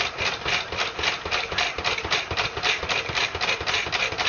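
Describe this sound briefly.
1929 Lister A single-cylinder stationary engine running steadily on TVO, with a fast, even exhaust beat as it powers a belt-driven sawing rig.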